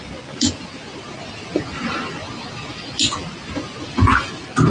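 Computer mouse and keyboard clicks: about five short, sharp clicks, spaced irregularly.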